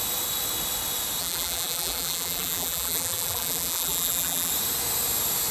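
Parrot AR.Drone 2.0 quadcopter in flight: its four electric motors and propellers give a steady high whine over a rushing hiss, shifting slightly in pitch twice.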